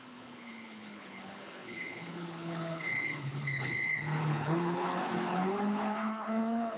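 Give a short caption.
Rally car engines at full throttle.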